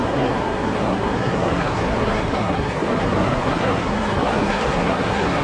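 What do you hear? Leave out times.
Small waves washing over the shallows in a steady rush, with wind buffeting the microphone in occasional low bumps.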